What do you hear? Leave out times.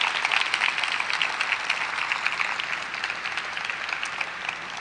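Audience applauding.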